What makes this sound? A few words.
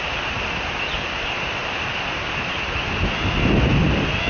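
outdoor ambience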